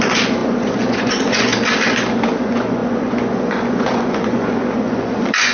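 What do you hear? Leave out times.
Electric drill drilling a hole through wood, with a steady motor whine.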